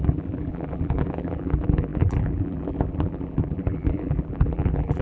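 Fireworks display: a dense, continuous run of bangs and booms from aerial shells, with sharper cracks standing out about two seconds in and again near the end.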